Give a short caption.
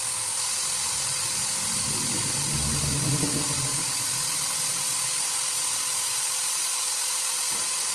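Electric drill running steadily at speed with an even whine, spinning a rod of sandal foam that is being sanded into a fishing float.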